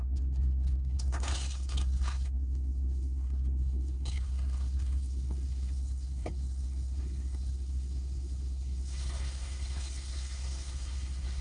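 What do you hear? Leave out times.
Sausages sizzling in a frying pan on a portable cassette gas stove.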